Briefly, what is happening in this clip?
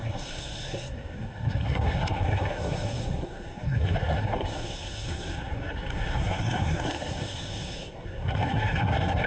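Scuba breathing recorded underwater.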